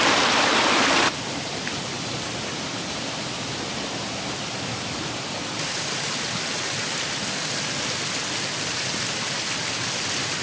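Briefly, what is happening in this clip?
Outdoor sounds cut together.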